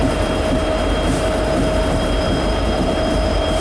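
Norfolk Southern EMD diesel locomotives running as they move past: a steady, loud engine rumble with a steady high-pitched whine over it.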